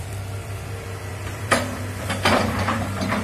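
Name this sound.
excavator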